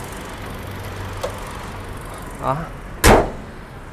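The bonnet of a 2022 Toyota Innova Venturer being shut with a single loud slam about three-quarters of the way through, over a low steady background hum.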